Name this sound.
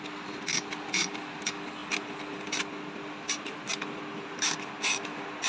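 screwdriver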